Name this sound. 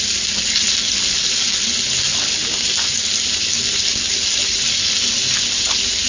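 frying food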